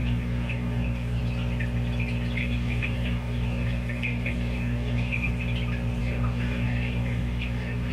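Steady low electrical hum, with faint short high-pitched chirps scattered over it.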